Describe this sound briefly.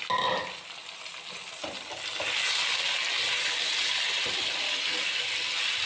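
Raw chicken pieces sizzling in hot oil and fried onions in a metal karahi, turned with a wooden spatula that knocks and scrapes against the pan.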